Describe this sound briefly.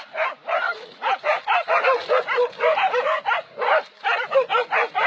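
A pack of hunting dogs barking and yelping without a break in a dense, overlapping chorus.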